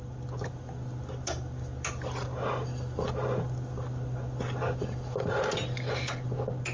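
A fork scraping and clicking against a mixing bowl as solid fat is cut into flour, with soft crumbly rustling of the flour mixture; irregular, with the sharpest clicks about a second and a half and two seconds in and a louder scrape past five seconds.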